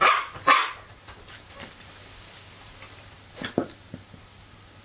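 Jack Russell terrier puppy barking: two sharp barks at the start, then two fainter ones a little over three and a half seconds in.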